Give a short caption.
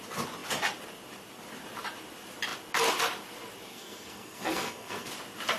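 Scattered knocks and clunks of kitchen things being handled and put away in cupboards.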